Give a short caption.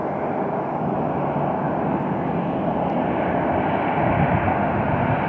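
Airbus A319 airliner's twin jet engines running at taxi power.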